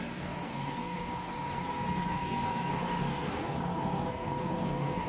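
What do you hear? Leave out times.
Steady hum and hiss of shop machinery running.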